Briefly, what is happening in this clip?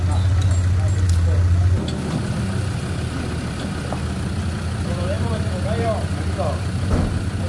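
A steady low engine hum with people talking in the background.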